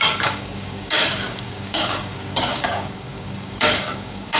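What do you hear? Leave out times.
Long beans, bell pepper and lobster balls stir-frying in a nonstick pan with a steady light sizzle, a spatula scraping and tapping against the pan.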